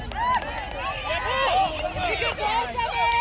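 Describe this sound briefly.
Sideline voices during a youth soccer match: several people shouting and calling out to the players, overlapping.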